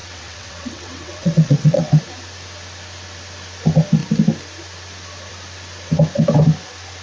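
Computer keyboard typed in three short bursts of quick, dull keystrokes, about two seconds apart, as numbers are entered, over a steady low electrical hum.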